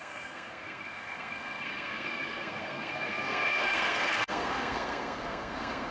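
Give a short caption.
Twin-engine jet airliner taking off.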